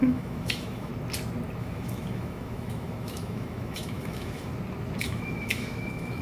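Close-miked wet chewing and squishing of spaghetti and green onion kimchi, with occasional sharp clicks. A faint steady high tone comes in about five seconds in.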